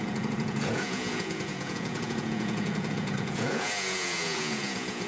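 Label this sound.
motorcycle engine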